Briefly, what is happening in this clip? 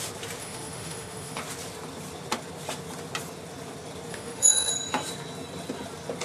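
Scattered clicks and knocks of hands and a screwdriver working on the plastic back cabinet of a CRT television, being opened for repair.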